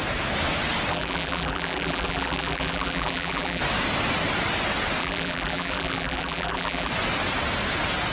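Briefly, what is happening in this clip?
Torrent of muddy floodwater rushing, a steady, even roar of water.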